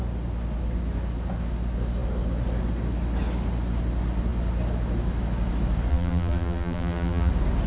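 Steady low hum with an even rushing noise, as from the room's wall fans and air conditioner running.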